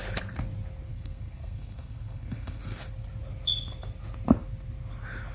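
Young goats' hooves pattering and scuffling on asphalt and grass, with scattered light taps and one sharp knock a little before four and a half seconds in.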